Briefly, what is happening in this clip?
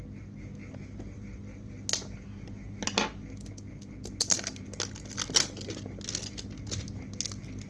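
Plastic shrink-wrap on a smartphone box being split and peeled off by hand, crinkling and crackling. A few sharp crackles come early.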